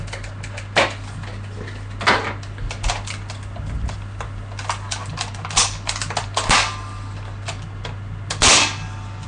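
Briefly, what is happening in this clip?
Spring-powered airsoft AK-47 being cocked and fired by hand: about seven sharp plastic clacks and snaps at uneven intervals.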